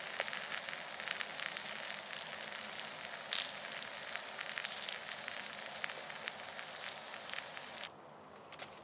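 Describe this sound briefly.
Food frying in a pan over a campfire.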